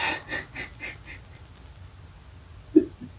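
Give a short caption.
A woman's soft, breathy chuckles: a few short puffs of breath that fade away, a quiet pause.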